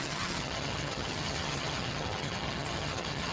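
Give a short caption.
Waterfall: a steady rush of falling water.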